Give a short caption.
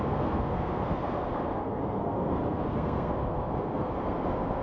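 Wind rushing hard over an action camera's microphone during a tandem paraglider flight, with a thin whistling tone that wavers up and down.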